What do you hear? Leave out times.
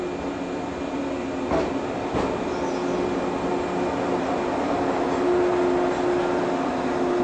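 JR 115 series electric train at a station, humming steadily.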